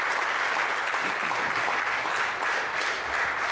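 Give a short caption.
A chamber full of legislators applauding.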